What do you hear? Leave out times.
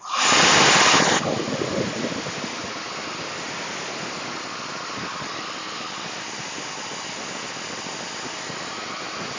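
Handheld craft heat tool blowing hot air to dry wet paint on a paper bookmark.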